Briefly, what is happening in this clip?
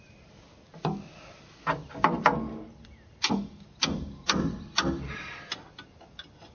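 Metal tools clanking and clicking against the bolts of a backhoe's hydraulic pump as a wrench is worked to break them loose.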